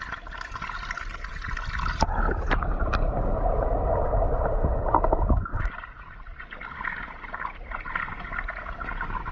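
Swimming-pool water gurgling and lapping as small die-cast toy cars are pushed off the stone edge into the pool. A few faint clicks come through, and the water noise is louder in the middle.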